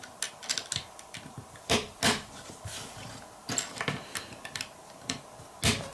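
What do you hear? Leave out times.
K'nex plastic rods and connectors being snapped together and handled on a wooden tabletop.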